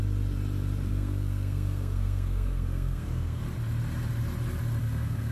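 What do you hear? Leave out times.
Kawasaki ZZR1400's inline-four engine idling steadily through an Akrapovic silencer, with no revs.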